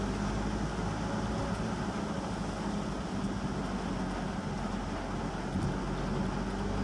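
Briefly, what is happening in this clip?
Heavy rain and wet-road noise heard from a moving vehicle.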